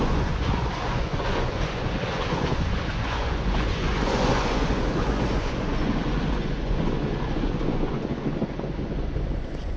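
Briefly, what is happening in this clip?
Off-road 4x4 driving slowly up a muddy, gravelly, snow-covered trail: a low steady engine drone under tyre noise on gravel and slush, with wind buffeting the microphone.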